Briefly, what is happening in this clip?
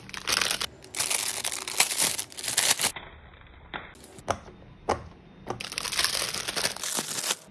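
Silicone pop-it fidget toys being pressed, their bubbles popping in quick sharp clicks. These alternate with longer stretches of crinkling from a plastic mailer bag as the toys are handled.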